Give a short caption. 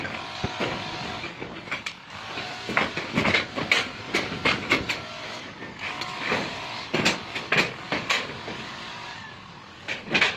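Irregular clanks, knocks and rattles of corrugated galvanized-iron roof sheets as a worker steps and kneels on them. At times a power drill drives self-drilling tek screws into the sheeting.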